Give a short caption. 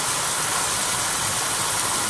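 Steady rush of river water spilling over a low weir into churning white water.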